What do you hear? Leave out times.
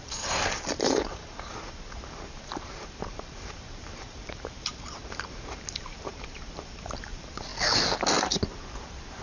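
A person biting into and chewing fresh watermelon.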